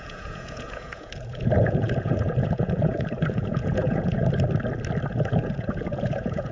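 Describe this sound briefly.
Scuba breathing heard underwater through the regulator, about four breaths.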